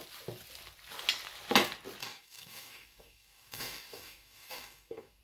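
Bubble wrap and clear plastic parts bags crinkling and rustling as they are unwrapped and handled, in irregular bursts, the loudest a little under two seconds in.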